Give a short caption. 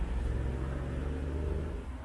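Low rumble of a passing motor vehicle with faint engine tones.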